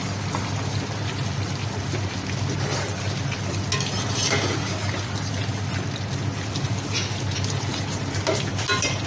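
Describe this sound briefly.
A metal slotted spoon stirring chicken curry in an aluminium pot.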